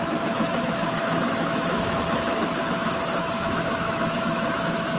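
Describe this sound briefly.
A steady machine drone with a constant high whine running through it, unchanging throughout.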